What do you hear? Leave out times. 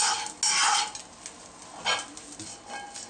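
Diced meat sizzling in a nonstick frying pan while a spatula stirs and scrapes it, with frequent clicks and knocks of the spatula against the pan and two louder strikes.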